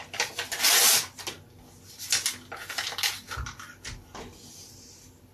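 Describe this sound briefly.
A printed paper photo being handled and torn in the hands.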